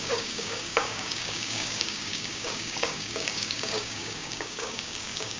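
Sliced onion and chopped garlic sizzling in hot sunflower oil in a non-stick frying pan on high heat, with a wooden spoon stirring and knocking against the pan a few times.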